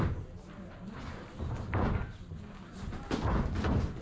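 Sparring strikes landing: gloved punches and shin-guarded kicks hitting body and pads as a series of sharp thuds, about half a dozen, one loud blow about one and a half seconds in and several close together near the end.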